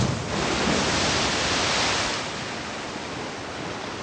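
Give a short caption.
Ocean wave breaking.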